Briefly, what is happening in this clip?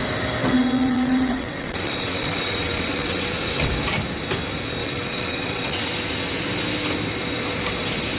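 CNC milling machine face-milling a forged steel truck front-axle I-beam under flood coolant: a steady noise of spindle, cutter and coolant spray with a constant hum.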